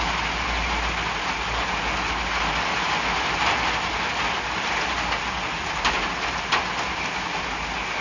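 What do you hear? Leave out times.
Steady rain falling, an even hiss with scattered sharper drop ticks striking a hard surface.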